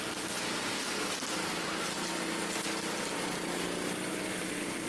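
Street traffic: a motor vehicle's engine running steadily, growing louder from about two seconds in.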